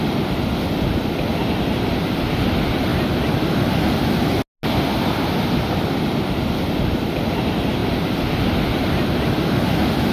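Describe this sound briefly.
Sea surf washing onto a sandy beach, a steady roar of breaking waves with wind rumbling on the microphone.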